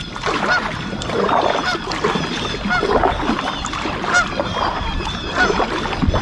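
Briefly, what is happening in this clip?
Canada geese honking, many short calls overlapping and repeating throughout.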